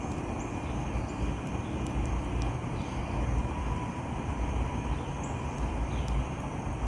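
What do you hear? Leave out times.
Outdoor ambience under trees.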